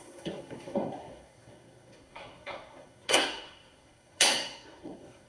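Vice grips (locking pliers) being fitted and clamped at the top of a raised rear hatch glass: small metallic clicks and handling sounds, then two sharp snaps about a second apart past the middle, as the pliers lock shut.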